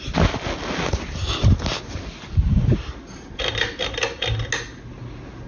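Harbor Breeze ceiling fan running, nearly covered by scattered knocks, clicks and rubbing from a phone being handled and swung around; a faint low hum comes through about halfway in.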